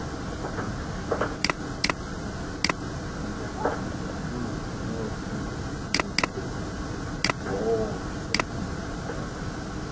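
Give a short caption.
Computer mouse buttons clicking: about a dozen sharp clicks at irregular intervals, several in quick pairs.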